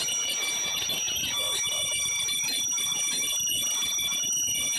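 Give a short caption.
Passenger coaches rolling slowly past as a train arrives at a station, their steel wheels squealing on the rails with high-pitched tones that come and go.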